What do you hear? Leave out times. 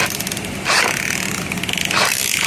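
A cordless drill-driver being handled and worked by hand: a few sharp clicks and short scrapes.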